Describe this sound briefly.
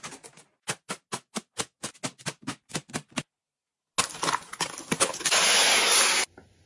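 A series of short household handling sounds.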